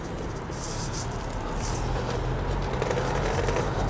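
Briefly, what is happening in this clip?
Town street noise with a low traffic hum.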